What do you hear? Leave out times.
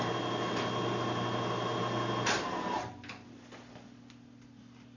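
Vertical milling machine cutting into a metal block.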